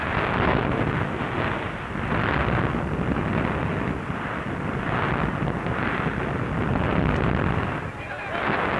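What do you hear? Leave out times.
Burning airship wreckage on an old newsreel soundtrack.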